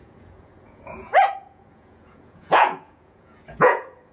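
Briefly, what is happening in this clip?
German Shepherd puppy barking in short, sharp barks, singly and in quick runs of two to four, with short pauses between bouts.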